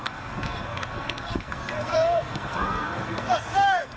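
Several short, high-pitched shouted calls from girls or women on a soccer field, coming in the second half, the last the loudest, over low wind rumble on the microphone.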